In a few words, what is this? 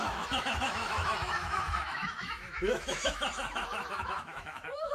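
child laughter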